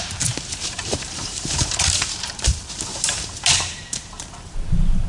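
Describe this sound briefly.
Irregular footsteps and knocks as a person steps on and off the rungs of a metal ladder tree stand and on the forest floor.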